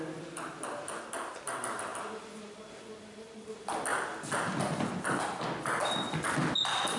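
Table tennis ball clicking off the rackets and table: a few scattered clicks at first, then a quick rally of crisp clicks from about three and a half seconds in. Two short high squeaks come near the end.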